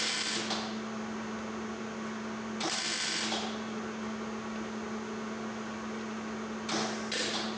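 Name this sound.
welder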